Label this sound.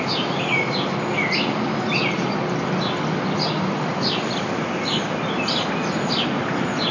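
bird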